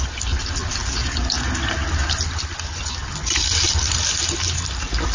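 Batter-coated cauliflower pakoras deep-frying in hot oil at medium heat: a steady sizzle full of small crackling pops, over a low hum. The crackling grows louder for a moment about three and a half seconds in.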